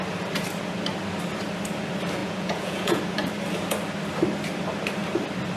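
Irregular soft taps and clicks, one or two a second, from a gloved hand dabbing and rubbing paint onto a stretched canvas, over a steady low hum.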